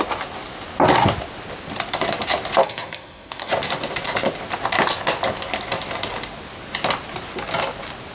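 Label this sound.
ferret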